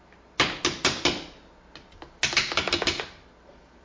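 Two quick runs of sharp clicks and knocks, about half a second in and again near three seconds: hard objects being handled and set down on a car battery on a workbench.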